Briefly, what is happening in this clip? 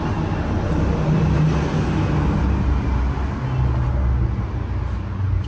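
A motor vehicle engine running close by.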